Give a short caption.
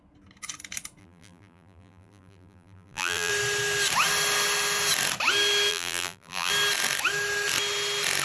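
Scattered clicks and knocks of parts and tools being handled.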